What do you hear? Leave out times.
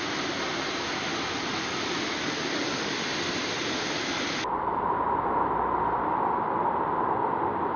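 A steady rush of floodwater gushing up from a burst manhole and running over a flooded street.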